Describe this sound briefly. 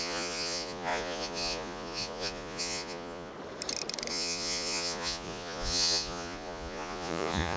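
Fast river current rushing past, with bursts of rapid clicking from a fly reel's drag as a hooked fish pulls line.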